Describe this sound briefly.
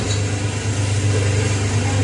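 Semi-automatic hydraulic single-die paper plate machine running with a steady low hum.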